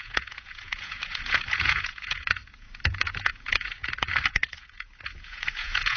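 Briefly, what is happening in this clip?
Falling water from a waterfall spattering and rushing onto a helmet-mounted camera as it passes underneath: gusty hiss with many sharp taps of drops.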